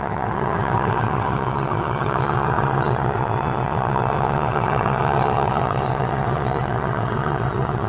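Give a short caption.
Class 37 diesel-electric locomotive's English Electric V12 engine, unseen but approaching.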